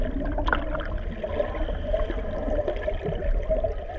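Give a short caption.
Underwater sound through a camera's waterproof housing.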